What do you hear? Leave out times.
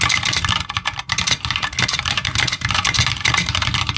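Custom 60% mechanical keyboard with Kailh Burnt Orange switches and double-shot ABS SA keycaps being typed on.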